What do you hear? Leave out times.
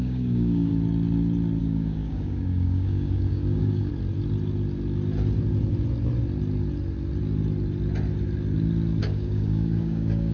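Diesel engine of a loaded dump truck running under load on a rough haul road, its pitch wavering up and down, with a few light rattles and knocks.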